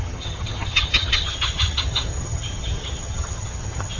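Insects keep up a steady high-pitched buzz. A quick run of short, sharp clicks comes about a second in, and a faint low rumble starts soon after.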